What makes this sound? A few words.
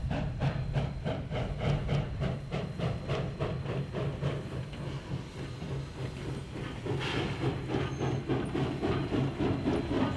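steam locomotive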